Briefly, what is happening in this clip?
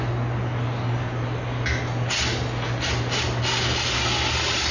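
Cordless drill driving a self-tapping tek screw into the sheet-metal bracket of a fluorescent fixture.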